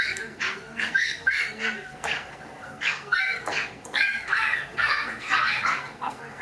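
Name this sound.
puppy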